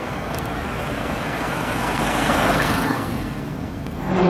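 Street traffic: a vehicle passing, its road noise swelling and then easing. Near the end a much louder car engine comes in, its pitched note climbing as it accelerates.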